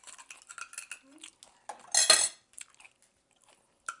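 Metal fork clicking and scraping against a cooked oyster's shell as the meat is worked loose, with a louder, harsh scrape about two seconds in and a single sharp click near the end.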